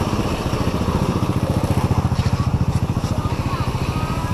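An engine running steadily with a fast, even pulse, a little louder around the middle.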